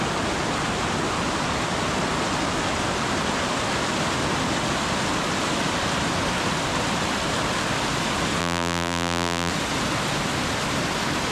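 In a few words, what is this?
waterfall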